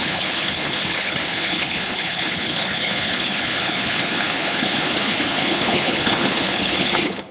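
iRobot Roomba 555 robot vacuum running on a wooden floor: a steady whir of its suction fan and brushes, running normally after repair. The sound fades out near the end.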